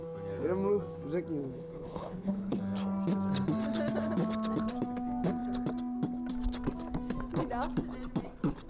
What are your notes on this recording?
Young beatboxers during the opening...